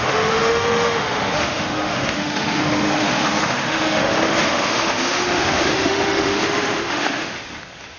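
Mitsubishi Pajero 4WD climbing a muddy track under power, its engine running loudly with a pitch that rises and falls as it works up the slope. The sound drops off about a second before the end as the vehicle passes close by.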